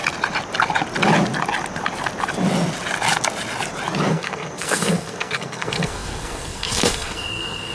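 Western lowland gorilla feeding on leafy stems: crackling and rustling of leaves with chewing, and short low sounds about once a second. A sharp snap about seven seconds in.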